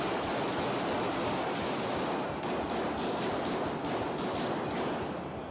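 Rapid strings of pistol shots from a Glock 19 9mm in an indoor range, so fast and echoing that they run together. They start abruptly about a third of half a second in and ease off near the end.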